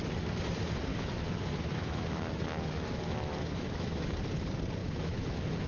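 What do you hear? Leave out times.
Both Pratt & Whitney R-2800 eighteen-cylinder radial engines of a Grumman F7F Tigercat running steadily at ground idle just after start-up, with a deep propeller rumble.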